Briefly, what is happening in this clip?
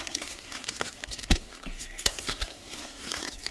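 Reformed gym chalk crushed in the hands: dry, crunchy crumbling with frequent irregular sharp cracks as chunks snap and break apart.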